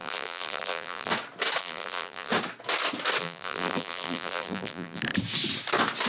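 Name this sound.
toy blaster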